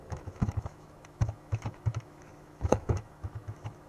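Typing on a computer keyboard: a quick, irregular run of keystroke clicks, some in fast clusters.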